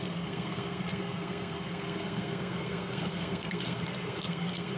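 A steady low mechanical hum with a few faint, light ticks over it.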